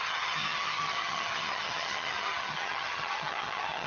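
Home basketball crowd cheering steadily after a made free throw puts their team in front, a dense wash of many voices with shouts.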